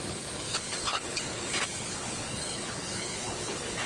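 Corded handheld rotary tool running at high speed with a steady high-pitched whine as it is worked against a small metal shifter part. A few sharp ticks come in the first two seconds, and the tool switches off near the end.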